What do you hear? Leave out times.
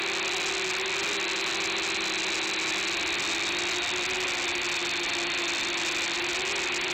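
Eachine H8C mini quadcopter's four coreless motors and propellers running, loud and close to its own onboard camera's microphone.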